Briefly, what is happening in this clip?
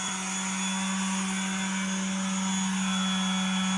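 Hand-held electric power sander with a round sanding disc running at a steady speed against the go-kart's metal frame tubing, a constant motor whine.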